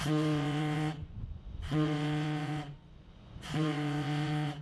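Low-pitched warning horn sounding three long blasts, each about a second long and evenly spaced: the pre-blast warning signal before demolition charges are fired.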